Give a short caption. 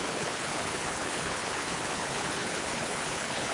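Rushing water of a rocky mountain stream pouring over small cascades, a loud, steady rush without a break.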